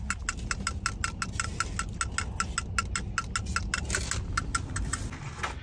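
Low, steady car-cabin rumble with a quick, even ticking over it, about five or six ticks a second, which stops shortly before the end.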